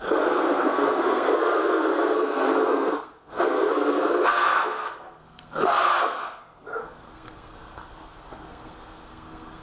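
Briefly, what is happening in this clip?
RC hydroplane's electric motor throttled up on the bench, spinning an ungreased flex shaft.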